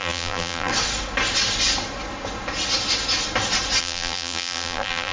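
Chalk writing on a chalkboard: a run of short scratching and tapping strokes as words are written, with a louder tap about five seconds in.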